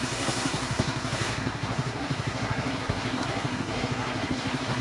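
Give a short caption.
Engine-driven homemade table circular saw running steadily, its blade ripping firewood logs lengthwise. Each cut adds a high rasping hiss over the engine drone.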